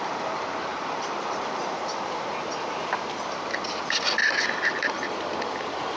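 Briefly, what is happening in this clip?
Steady outdoor street noise, even and without any clear engine or voice.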